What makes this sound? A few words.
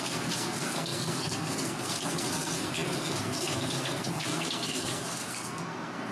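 water tap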